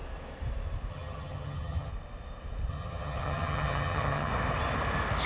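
City street traffic with a bus passing close: a steady low engine rumble, joined by a brighter rushing noise from about halfway through.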